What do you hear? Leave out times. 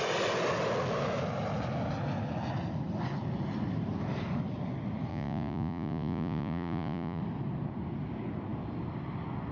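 Airplane engine noise.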